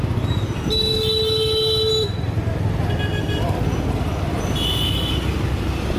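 A vehicle horn sounds one long, steady blast of just over a second, followed by two short toots a little later, over a constant rumble of road traffic.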